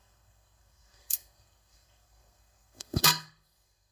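Metal snake tongs handled in a plastic tub: a short sharp click about a second in, then a louder knock with a brief scrape near the end.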